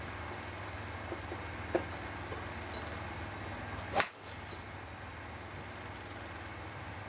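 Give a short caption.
TaylorMade SLDR 5-wood striking golf balls off a range mat: about five sharp cracks at uneven intervals.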